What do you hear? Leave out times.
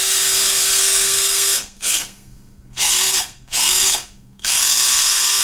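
Wakyme cordless drill/driver run in repeated trigger pulls.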